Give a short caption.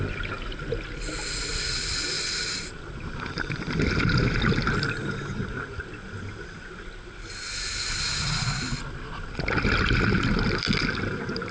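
Scuba diver breathing through a regulator: a hiss on each inhale.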